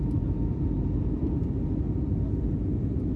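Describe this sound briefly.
Airbus A320-family airliner's jet engines at takeoff thrust, with the rumble of the wheels on the runway, heard from inside the cabin during the takeoff roll: a loud, steady low rumble.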